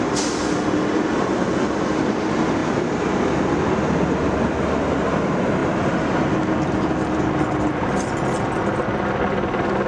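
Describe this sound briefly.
Steady, loud rumble of heavy engines running.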